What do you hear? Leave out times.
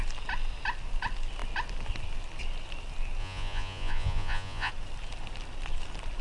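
Wild turkeys gobbling.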